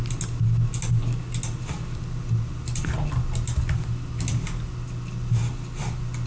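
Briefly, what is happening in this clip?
Computer mouse clicks and keyboard keystrokes, short and irregular, as groups are picked, named and applied in the software, over a faint steady low hum.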